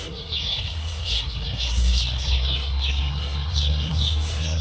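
Small birds chirping and twittering repeatedly, with a steady low rumble underneath.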